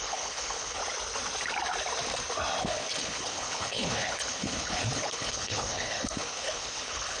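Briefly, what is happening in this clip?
Shallow stream water trickling.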